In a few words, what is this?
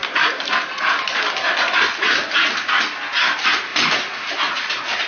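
dog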